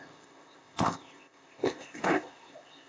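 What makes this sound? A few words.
clicks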